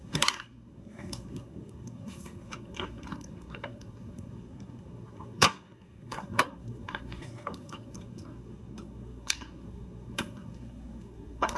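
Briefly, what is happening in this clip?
Plastic wire-harness connectors being unlatched and pulled off a refrigerator's main control board: irregular sharp clicks and snaps, over a low steady hum.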